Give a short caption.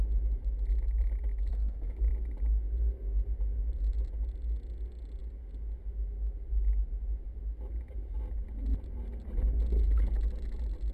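4x4 driving over soft sand dunes, heard from inside the cabin: a heavy, continuous low rumble of engine and tyres, with the engine note rising and falling as the driver works the throttle over the dunes.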